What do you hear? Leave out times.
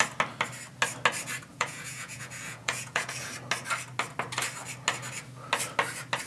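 Writing on a lecture board: a quick, irregular run of sharp taps and strokes, over a steady low hum.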